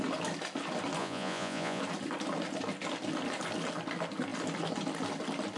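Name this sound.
water bubbling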